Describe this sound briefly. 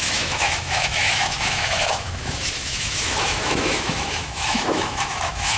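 A shop towel rubbed and scrubbed around the inside of a motorcycle engine's oil-filter housing, making irregular rustling and scuffing of cloth on metal.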